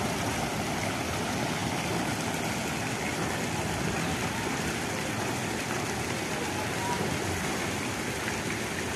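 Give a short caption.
Fountain water splashing steadily as thin jets fall into a stone basin.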